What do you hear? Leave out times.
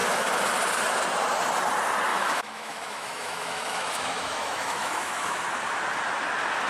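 Street traffic on a wet road, with cars hissing past and a CLRV streetcar running on its rails.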